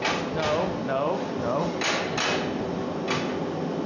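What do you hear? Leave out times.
Steady roar of a glassblowing glory hole's burner.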